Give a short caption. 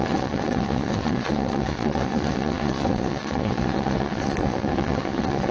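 Rain drumming on a car's roof and windows, heard from inside the car: a dense, steady patter.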